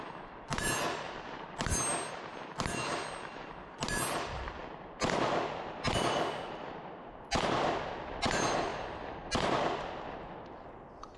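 Glock 43X MOS 9mm pistol fired ten times at a steady pace, roughly one shot a second, with the last shot about nine seconds in. Each shot is followed by a long echo off the surrounding hillsides.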